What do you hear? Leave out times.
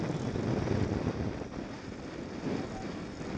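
Motorcycle running at road speed, heard from on board.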